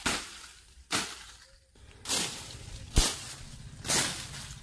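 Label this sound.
brush cutting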